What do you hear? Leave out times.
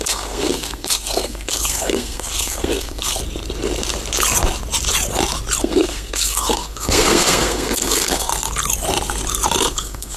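Close-miked crunching and chewing of icy frozen food: many crisp cracks as mouthfuls of ice break between the teeth.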